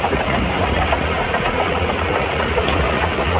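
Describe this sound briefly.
Crawler bulldozer at work.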